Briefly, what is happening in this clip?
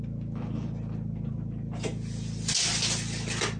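A few short, sharp clicks and knocks.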